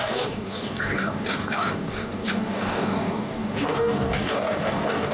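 Water from a kitchen tap running and dripping into a sink, with sharp clinks of glasses and dishes being handled.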